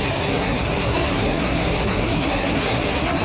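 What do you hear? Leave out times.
Tall waterfall plunging down a rock face into a rock pool: a steady, heavy rush of falling water with no let-up.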